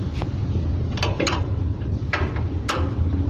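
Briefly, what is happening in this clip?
Sharp metallic clicks and taps, about a dozen at uneven intervals, as a hand tool works on a band saw's blade-guide bearings, over a steady low hum.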